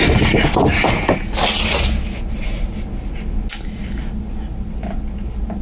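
Sheets of paper being handled and slid on a desk, a rustle and scrape over the first two seconds, then a single sharp click a little past the middle.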